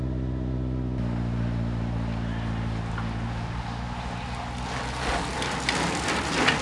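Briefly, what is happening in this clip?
Engines of the race's escort motorcycle and cars.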